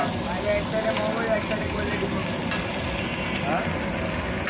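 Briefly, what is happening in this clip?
Food frying in hot oil in a pan, sizzling steadily while it is stirred, with a few sharp clinks of a utensil on the metal.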